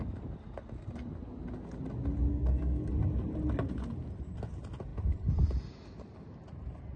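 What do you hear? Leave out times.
Horse cantering on a sand arena, its hoofbeats sounding as irregular knocks.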